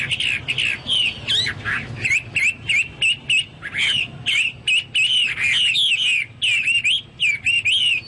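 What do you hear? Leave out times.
Chinese hwamei (Garrulax canorus) singing: three long bouts of rapid, varied whistled phrases, broken by two short pauses, over a faint steady low hum.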